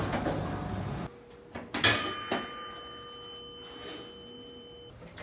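An elevator arrival chime: a single bell-like ding about one and a half seconds in that rings on for about three seconds and then stops abruptly. Before it there is a steady background rush.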